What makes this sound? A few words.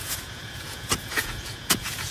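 digging tool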